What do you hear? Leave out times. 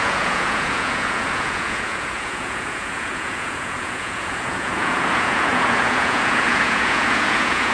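Boeing 747-400 freighter's four Rolls-Royce RB211 jet engines running on the landing rollout.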